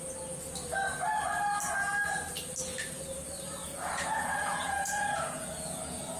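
A rooster crowing twice, each crow lasting about one and a half seconds, over a steady faint high-pitched hum.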